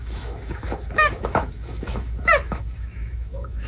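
Squeaker in a plush dog toy squeaking twice as a husky chews it: two short, slightly rising squeaks about a second apart, with a soft click between them.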